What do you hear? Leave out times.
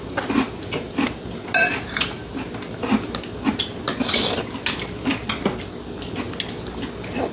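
Metal spoons and chopsticks clicking against bowls and plates now and then, with quiet chewing in between.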